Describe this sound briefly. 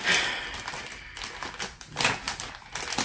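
Clear plastic zip bag crinkling and rustling as hands rummage inside it, with quick irregular clicks of small jars knocking together.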